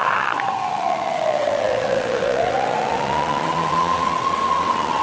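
Fire truck siren in a slow wail: it falls in pitch, rises and holds high, then starts falling again near the end. A faster yelping siren tone cuts off about half a second in.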